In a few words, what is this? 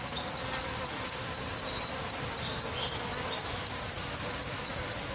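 insect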